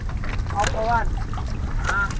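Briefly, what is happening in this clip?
Steady low rumble of wind and sea on a small outrigger fishing boat at sea, with voices calling out now and then and scattered knocks.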